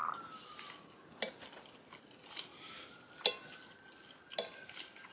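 A metal fork clinking against a ceramic plate while someone eats, four short sharp clicks spaced about a second apart, with quiet chewing between them.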